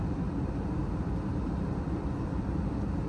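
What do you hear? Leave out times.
Airbus A321 cabin noise: a steady low rumble of engines and airflow with a faint steady hum above it, unchanging throughout.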